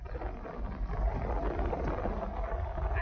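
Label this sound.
car interior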